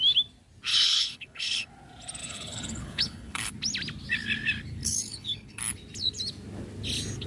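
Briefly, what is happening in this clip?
A young, still-speckled tledekan laut (a blue flycatcher) singing. It gives short bursts of high, rapidly twisting whistled notes.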